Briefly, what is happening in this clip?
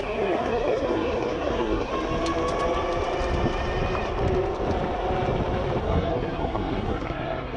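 Super73 R electric bike's hub motor whining as it rides, its pitch rising and falling with speed, over a steady low rumble of wind on the microphone.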